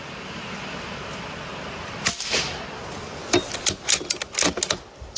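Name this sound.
rifle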